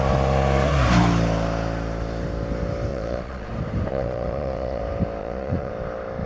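Engine of a motor vehicle passing close by, its pitch dropping as it goes past about half a second in, then a steady engine hum.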